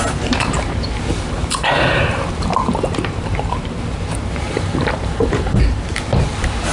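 A large plastic water jug lifted and drunk from, with water sloshing inside, then set back down with two dull thumps near the end.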